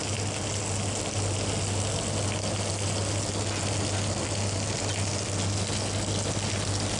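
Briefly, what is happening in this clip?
Tomahawk steak sizzling steadily in a ridged grill pan as it sears over a very low gas flame, with a steady low hum underneath.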